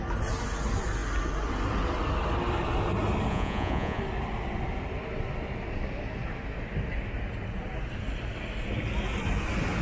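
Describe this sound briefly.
Tour coaches' diesel engines running as they pass close by, a steady low rumble that swells and fades, over street noise and crowd chatter.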